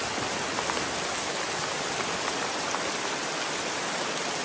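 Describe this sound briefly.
Heavy rain falling steadily, pattering on a concrete ledge and splashing into the puddles on it: an even, unbroken hiss.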